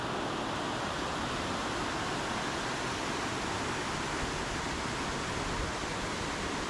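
White water of a rock-slab cascade waterfall rushing steadily down bare sloping rock, a dense even hiss that does not change.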